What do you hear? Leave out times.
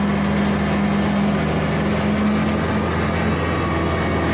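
Kubota compact tractor's diesel engine running steadily with its rotary brush cutter engaged.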